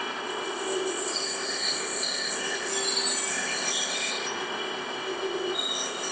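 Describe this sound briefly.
E2 series Shinkansen train braking to a stop at a platform. A steady hum runs throughout.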